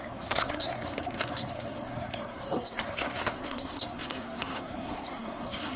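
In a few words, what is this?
canary chick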